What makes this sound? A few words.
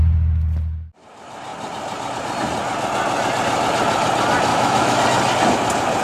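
truck engine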